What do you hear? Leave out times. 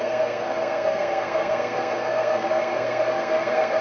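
Dyna Myte 2800 milling machine spindle, belt-driven by a 1 kW DMM AC servo motor, running at a commanded 2000 RPM: a constant mechanical hum with one clear held tone over it.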